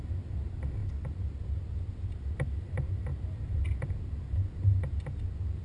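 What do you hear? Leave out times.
Low rumble of wind on the open water.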